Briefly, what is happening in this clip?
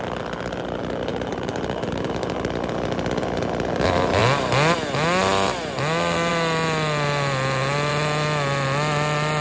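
Small two-stroke top-handle chainsaw, a Chinese clone of the Zenoah G2500, starting and running.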